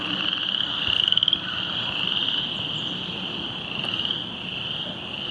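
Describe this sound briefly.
A dense chorus of many frogs calling together: a continuous, high-pitched mass of short, rapidly repeated calls.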